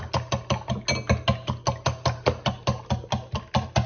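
Metal whisk beating eggs in a glass bowl, striking the glass in a fast, even rhythm of about six clinks a second.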